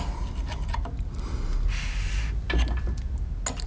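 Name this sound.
wrench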